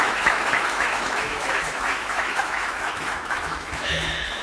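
Audience applauding, a dense patter of many hands that gradually dies down toward the end.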